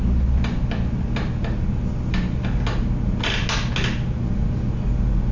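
Scattered light clicks of computer input at the desk: a few single clicks, then a quicker, louder run of three about three seconds in, over a low steady hum.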